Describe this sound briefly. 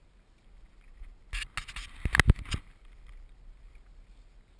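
Small wooden automaton toy being worked by hand: faint clicking and rubbing of its wooden mechanism.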